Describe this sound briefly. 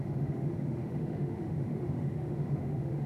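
Steady cabin noise inside a Boeing 737-800 at cruise: a constant low drone of airflow and its CFM56 turbofan engines, with a faint, thin, steady whine above it.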